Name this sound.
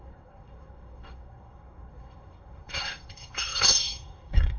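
metal tools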